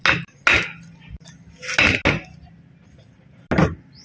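A large knife chopping through a whole trevally and striking the wooden chopping block beneath: five sharp knocks, in two quick pairs and then a single one near the end.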